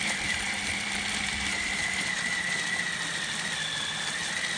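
Electric food processor running steadily, its blade grinding whole dry spices (dried red chillies, coriander seeds, peppercorns) in the plastic bowl, with a steady high motor whine over a dense grinding noise.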